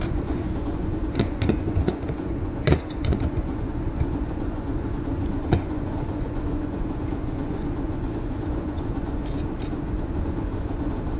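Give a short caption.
Plastic Lego bricks clicking and knocking now and then as they are handled, over a steady low hum.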